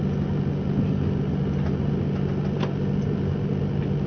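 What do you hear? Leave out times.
High-speed electric train heard from inside the passenger carriage, running at speed with a steady rumble of wheels on rail and a few faint clicks.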